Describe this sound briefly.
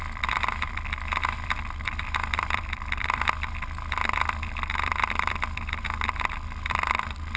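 Yamaha GP1300R WaveRunner's three-cylinder two-stroke engine running low and steady.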